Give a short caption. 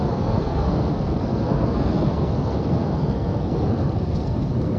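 Loud, steady wind noise from the airflow rushing over the microphone of a camera mounted on a hang glider's wing, as the glider flies its landing approach.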